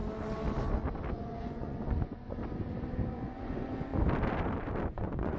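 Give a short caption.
Engines of single-seater formula racing cars running at speed out on the circuit, a steady engine note heard at a distance, with wind buffeting the microphone.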